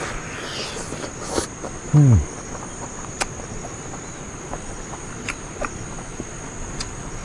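Steady high-pitched insect drone with scattered sharp clicks of wet mouth-smacking from eating by hand. About two seconds in, one short low sound drops steeply in pitch, the loudest moment.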